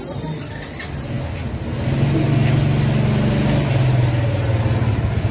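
A high, thin electric whine fades out about a second in. From about two seconds in, an engine runs steadily with a low hum.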